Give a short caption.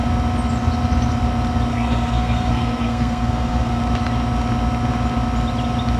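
A steady mechanical hum with several fixed tones and a low rumble runs throughout.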